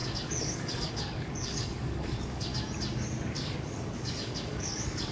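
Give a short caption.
Small birds chirping in quick repeated bursts, with an occasional short up-and-down note, over a faint steady low outdoor hum.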